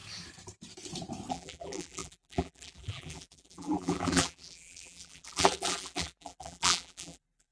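Wrapping paper being torn and crinkled by hand as a present is unwrapped, in irregular rustling bursts with short pauses, and a couple of brief voiced sounds partway through.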